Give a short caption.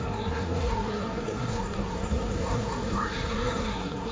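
Fairground ambience heard from a Ferris wheel car: a steady mechanical hum holding several fixed tones throughout.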